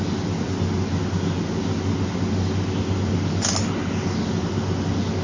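Samsung Galaxy S5 screenshot shutter sound, a single short click about three and a half seconds in, as a screenshot is captured by palm swipe. Under it runs a steady low background hum.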